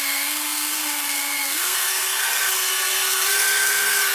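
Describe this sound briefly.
Truck-mounted crane running under load.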